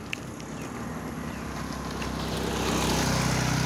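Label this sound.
engine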